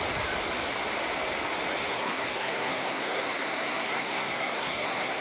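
Steady rushing of flowing water, with a thin, steady high-pitched tone above it and a few faint ticks.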